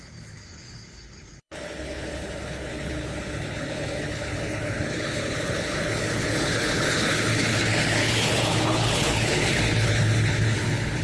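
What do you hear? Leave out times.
Motor vehicles driving past.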